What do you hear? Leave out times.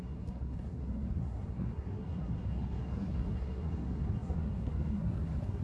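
Engine and road noise of a Volvo multi-axle coach at highway speed, heard from inside the cab, with the horn sounding.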